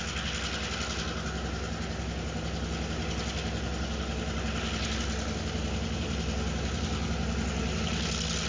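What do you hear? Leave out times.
Diesel-electric freight locomotive DQ 2002 heading a TasRail freight train: a steady low engine drone that grows louder as the train approaches.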